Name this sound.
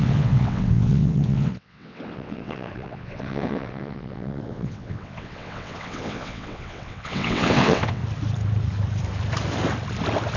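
ocean waves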